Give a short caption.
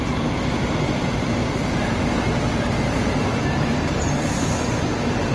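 Trains at a station.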